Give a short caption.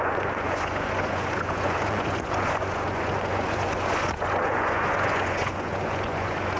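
A campfire burning: a continuous rushing of flames that swells and eases, with scattered crackles, over a steady low hum.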